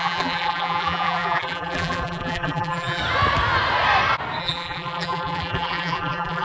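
Indoor volleyball rally sounds in a gym: players and spectators shouting and calling out over hall noise, with thuds of the ball being played. It comes in short clips spliced together, with abrupt changes about one and a half seconds in and near the middle, and cuts off to silence just before the end.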